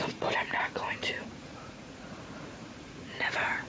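A boy whispering for about the first second and a half, then quiet, then one short breathy sound near the end.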